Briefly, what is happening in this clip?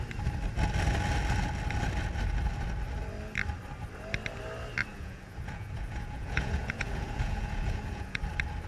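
Kymco scooter's engine on the move, its note rising and falling several times as the throttle opens and eases, under heavy wind rumble on the microphone, with a few sharp clicks.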